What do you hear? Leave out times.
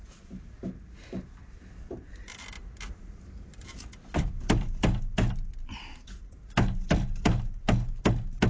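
A wrench knocking and clunking against a seized temperature and pressure relief valve on an unvented hot water cylinder as it is forced: a few light knocks.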